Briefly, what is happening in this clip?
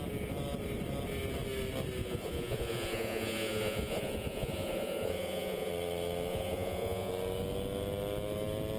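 A 100cc McCulloch MC8 two-stroke kart engine running at racing speed.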